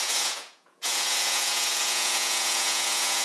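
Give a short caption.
Specna Arms M4 airsoft electric gun firing with its programmable trigger unit: a string of single shots and short bursts, each a quick mechanical rattle of the gearbox cycling.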